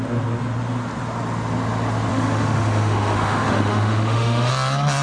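Mercedes-AMG coupe's engine pulling past at low speed: a steady deep note that grows louder and rises slightly in pitch as it passes. Near the end a brief voice calls out and a short sharp crack is heard.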